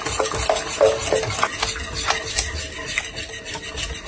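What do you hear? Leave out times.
Wire balloon whisk beating a runny egg mixture in a glass bowl: a steady swishing with scattered clicks of the wires against the glass.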